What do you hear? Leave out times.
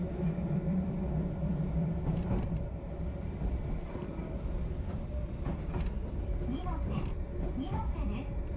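Electric commuter train of the Eizan Electric Railway running, heard from inside the car: a steady rumble with a constant motor hum.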